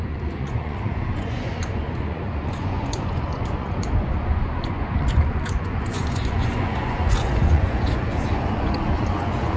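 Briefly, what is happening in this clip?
A person chewing and eating pizza fast, close to the microphone, over a steady low background rumble.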